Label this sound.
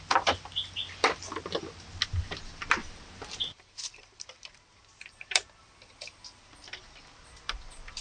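screwdriver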